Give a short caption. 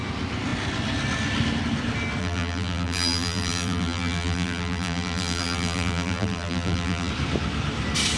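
A double-stack container train of well cars rolls past with a steady rumble of steel wheels on rail. High-pitched wheel squeal comes in several stretches.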